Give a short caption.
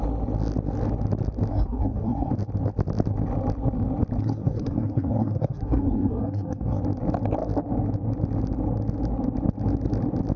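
Steady wind rush and rumble on a bike-mounted action camera's microphone while riding at race speed on a road bike, mixed with road and tyre noise.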